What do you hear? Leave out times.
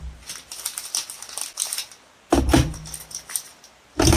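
Clear plastic parts bags crinkling and rustling as small model-kit parts are handled, with small parts clicking against each other. Several sharp knocks come in between.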